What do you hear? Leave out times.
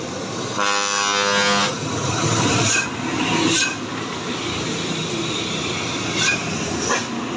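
Bus and truck horns sounding over the noise of passing heavy diesel vehicles.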